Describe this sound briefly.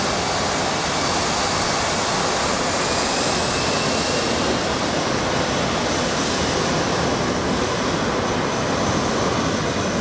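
Boeing 737-300's CFM56-3 turbofan engines running at taxi power, a steady hum and roar.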